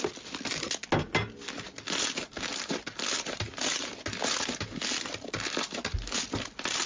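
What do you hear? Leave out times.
Hands squeezing, kneading and poking slime, making rapid, irregular crackling and popping clicks as air pockets in the slime burst.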